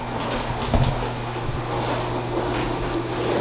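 Dishwasher running with a steady hum and wash noise, with a few soft low thumps near the start and about half a second in.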